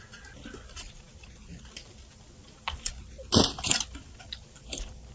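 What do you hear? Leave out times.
Dry twigs of a woven twig ball crackling and rustling as hands work a thread through them: scattered small clicks.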